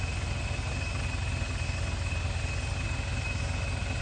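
Mitsubishi Triton pickup's engine idling steadily, a low fast pulsing with a thin steady high tone above it.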